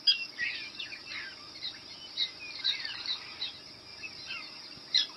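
Black-tailed prairie dogs barking an alarm chorus: many short, sharp, high yips from several animals, overlapping at irregular intervals, with a loud pair near the end. The calls are a warning that a coyote is near.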